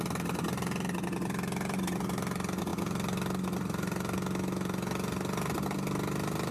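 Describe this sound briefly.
A small boat engine on a fishing bangka running steadily at idle.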